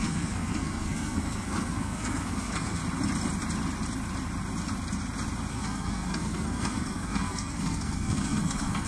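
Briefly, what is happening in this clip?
Tractor engine running while its front-mounted reaper-binder cuts standing grain, with a dense, rapid clatter from the cutter bar and binding mechanism over the engine. It grows a little fainter as the tractor moves off.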